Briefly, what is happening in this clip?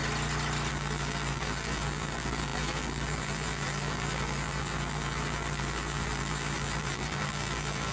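Small engine of a Dirty Hand Tools vertical hydraulic log splitter running steadily at an even speed while it drives the splitter.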